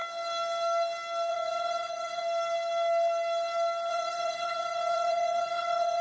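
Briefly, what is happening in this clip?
Outdoor tornado warning siren sounding a steady, unwavering tone, loud and rising and falling a little in loudness. It signals a tornado warning as the storm approaches.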